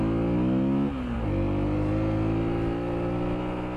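Sinnis Terrain 125's small single-cylinder engine pulling away under the rider. Its pitch rises for about a second, drops briefly, then holds steady.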